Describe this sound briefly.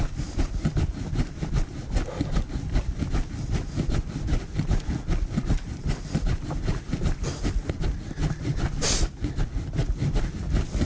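A runner's own rapid footfalls on a dirt and leaf trail, heard close up through a camera carried at a run, with steady rumble and rustle from the jostled camera.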